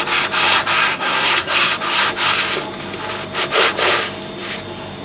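Knife sawing back and forth through the crisp crust of a baked choux pastry shell on a wooden cutting board: rasping strokes about three times a second, growing fainter after about three seconds, with one louder stroke near four seconds.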